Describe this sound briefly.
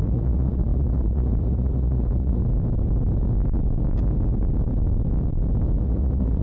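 Steady, very loud drone of the PZL-104 Wilga's engine and propeller in cruise flight, heard from inside the cockpit, mixed with the rush of air past the cabin.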